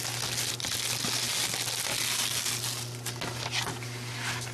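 Plastic shrink-wrap on a DVD box set crinkling and crackling as it is handled and peeled off. The crackling is busiest for the first three seconds, then thins to a few separate crackles.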